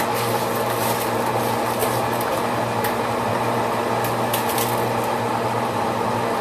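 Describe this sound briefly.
Pot of tomato broth boiling steadily on the stove, with a steady hum underneath and scattered short hissing crackles.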